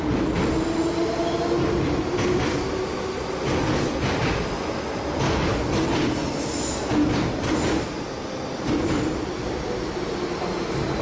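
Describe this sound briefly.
MTR Kwun Tong Line M-Train running through a station platform at speed without stopping. A steady rumble runs under a whine that glides up and down in pitch.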